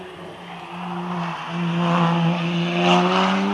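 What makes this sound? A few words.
rally car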